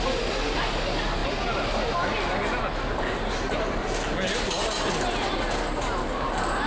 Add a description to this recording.
money ceremony at the temple entrance - visitors throw money coins in a big wooden box and then pray there wishes silently, international city scapes - social ambiences and topographic field recordings